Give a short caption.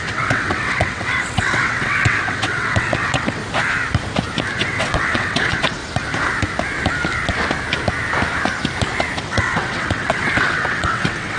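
A dense, continuous chorus of birds calling, with frequent sharp taps of a football being juggled on the feet.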